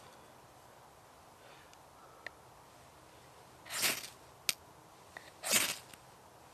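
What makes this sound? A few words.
ferro rod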